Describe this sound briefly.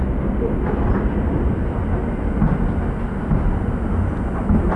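Train running on rails.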